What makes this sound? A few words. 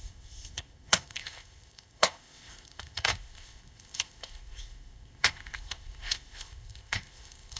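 hatchet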